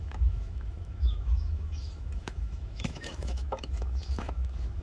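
Outdoor ambience: a steady low rumble with scattered sharp clicks and a few faint bird chirps.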